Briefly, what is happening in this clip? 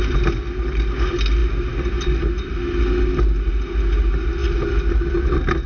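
BMW E36 328is's 2.8-litre straight-six running hard on track, heard from inside the cabin, its pitch rising and falling with throttle and gear changes over a constant low road rumble.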